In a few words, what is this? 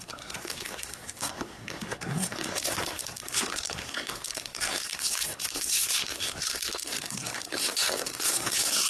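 booster pack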